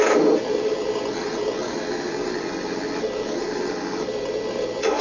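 Simulated engine sound from a drift RC car's sound-module speaker, running steadily with a low hum. It swells louder briefly at the start and again near the end, as the throttle is worked.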